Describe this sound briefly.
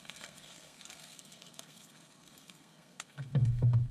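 Sausages sizzling and crackling in a frying pan on a gas hob. The pan is shaken on the burner.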